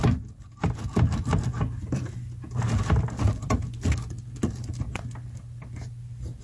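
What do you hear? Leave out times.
Irregular clicks, taps and rustles of hands pushing a plastic bracket and wiring loom into place.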